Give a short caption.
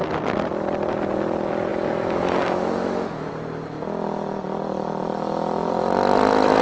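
Off-road vehicle engine running under changing throttle, its pitch rising and falling as it climbs the trail.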